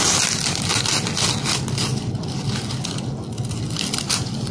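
Dry, charred husks of a grilled ear of corn crackling and tearing as they are peeled off by hand, busiest in the first couple of seconds and again near the end.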